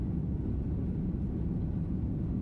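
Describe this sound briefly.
Steady low rumble of a jet airliner heard from inside the cabin as it rolls along the runway: engine and wheel noise, even throughout with no rise in pitch.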